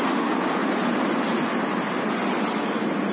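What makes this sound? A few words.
traffic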